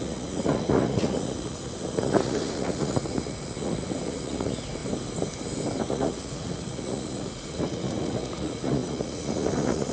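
Gas brazing torch flame hissing steadily with an uneven flutter while heating cast iron and melting bronze brazing rod into the joint. A brief louder rustle comes near the end.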